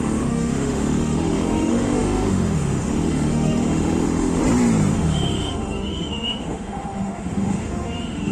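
Motorcycle engines running at low speed in slow, crowded traffic, the engine pitch rising and falling as the throttle opens and closes, with a few short high beeps near the middle.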